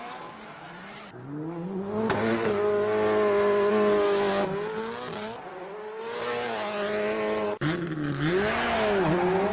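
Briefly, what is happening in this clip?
Car drifting: tires squealing and skidding while the engine revs up, holds high and falls back in repeated swells.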